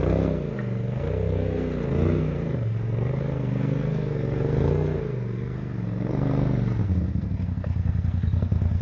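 Side-by-side buggy engine revved up and down in repeated blips, about one a second, as the buggy climbs over rocks. About six and a half seconds in it settles to a steady low idle.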